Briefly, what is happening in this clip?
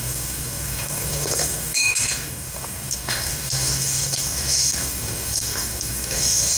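Close-up eating sounds: a metal spoon clinking and scraping on a ceramic plate and soup bowl, with chewing between the scattered, irregular clinks.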